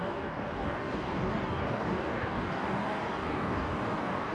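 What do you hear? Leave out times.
Munich low-floor articulated trams passing close by on street track: a steady rolling rumble of steel wheels on rail with faint thin whining tones.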